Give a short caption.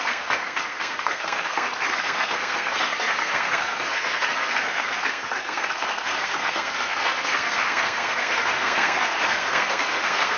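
Steady applause, an even clapping that runs on without a break.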